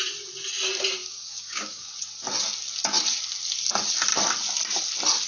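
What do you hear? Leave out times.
Chopped onions and dried red chillies sizzling in hot oil in an aluminium kadai, the sizzle swelling as more oil is added.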